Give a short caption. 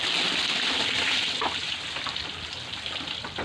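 Water running off a freshly washed goat and splashing onto wooden pallet boards, a steady trickle with several louder splashing surges.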